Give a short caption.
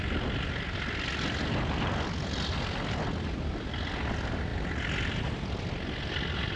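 Metre gauge train running, heard from an open coach window: a loud, steady rumble of wheels on rail and rushing wind, with the diesel locomotive ahead droning under power.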